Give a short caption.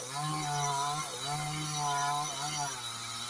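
A few sharp wooden knocks.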